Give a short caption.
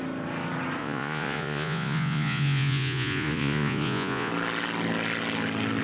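Propeller airplane flying past.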